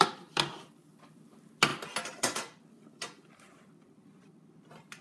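A metal baking tray and tongs clanking and clinking as a tray of meatballs is handled from the oven: a few sharp knocks, with a quick cluster about two seconds in.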